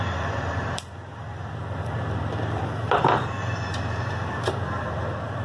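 Hand tools and small parts handled on a wooden workbench: light clicks, and a sharp double clack about two and a half seconds in as a pair of pliers is laid down on the bench, over a steady low hum.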